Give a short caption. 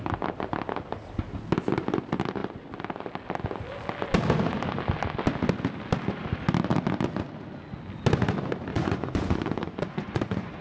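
Aerial fireworks shells bursting in quick volleys.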